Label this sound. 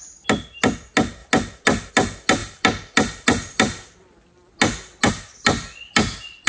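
wood striking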